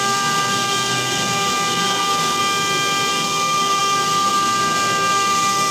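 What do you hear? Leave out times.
Horn of a burning truck sounding without a break at one steady pitch, set off by the fire.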